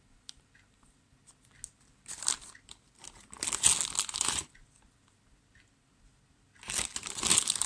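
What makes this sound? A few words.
plastic bag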